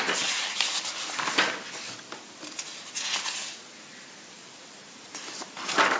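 Paper pages of a large hardcover book being turned by hand: a series of soft rustles and swishes, with a quiet pause shortly before the last one near the end.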